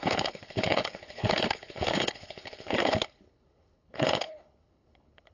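Airsoft rifle firing six short full-auto bursts, each a quick rattle of shots, the last after a pause of about a second.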